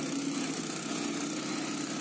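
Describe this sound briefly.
Plate compactor's Honda 5 HP single-cylinder four-stroke petrol engine running steadily, with the belt-driven plate vibrating as it compacts loose soil.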